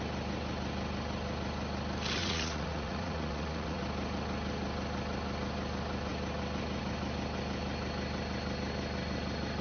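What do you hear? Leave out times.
Vehicle engine idling steadily, a constant low hum.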